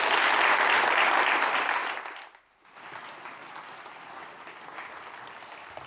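Audience applauding. The clapping is loud for about three seconds, drops out briefly, then carries on more quietly.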